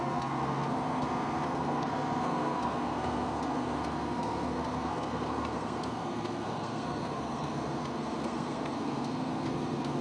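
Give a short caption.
Engine and road noise of a vehicle driving at steady speed through a tunnel, heard from inside the vehicle.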